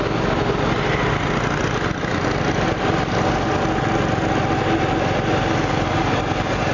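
Motorbike engine running steadily, close by.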